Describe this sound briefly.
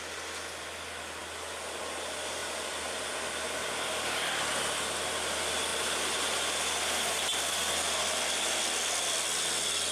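Road traffic with heavy diesel trucks and a motorbike passing on a steep hill climb, their engines running under load with a steady low drone.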